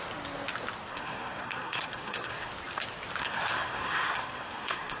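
Oysters in the shell grilling over an open fire pit: scattered sharp crackles and pops from the fire and shells, with a faint sizzle about four seconds in and two louder pops near the end.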